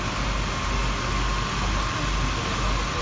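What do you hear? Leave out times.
Fire engines' engines and pumps running hard to drive their water monitors, with the spray of the jets hissing over it, an uneven low rumble and a steady high whine throughout.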